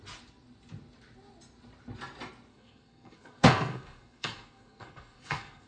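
Kitchen cupboard being worked: a sharp bang a little past halfway through, with a few lighter knocks and clicks before and after it.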